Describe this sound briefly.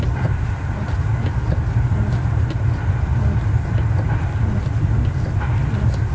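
Swedish Y1 railcar, rebuilt with Volvo bus diesel engines, running at a steady speed and heard from the driver's cab. Its engine makes a steady low drone over the noise of the wheels on the rails.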